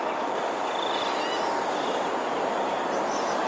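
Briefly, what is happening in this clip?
Outdoor ambience: a steady high-pitched drone over a broad hiss, with short bursts of rapid, high-pitched bird chatter several times.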